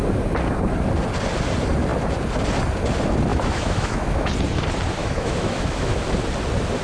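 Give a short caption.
Wind from a paraglider's flight buffeting a hand-held camera's microphone: a loud, low, uneven rush that swells and dips throughout.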